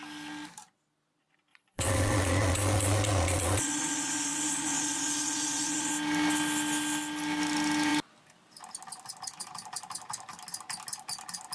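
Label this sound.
lathe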